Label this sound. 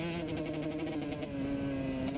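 dirt bike engine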